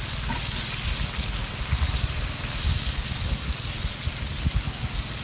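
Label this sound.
ambience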